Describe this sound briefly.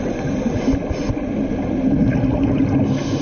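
Underwater sound picked up by a diver's camera: a steady low hum and rumble.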